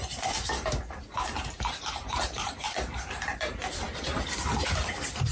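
Toothbrush scrubbing an Alaskan malamute's teeth: faint, irregular scratchy strokes of the bristles.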